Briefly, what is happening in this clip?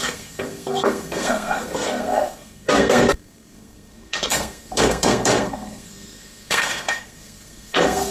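A wooden spoon stirring and scraping in a nonstick pot.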